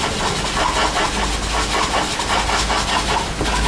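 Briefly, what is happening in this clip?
Caran d'Ache pastel pencil scratching on textured pastel paper in quick, short, repeated dabbing strokes: a steady rhythmic rasp.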